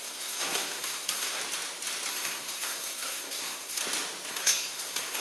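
Light metallic clicks and taps of head studs and a stud-fitting tool being handled and turned on a Ferguson TEA20 cast-iron engine block, with one sharper metal clink about five seconds in.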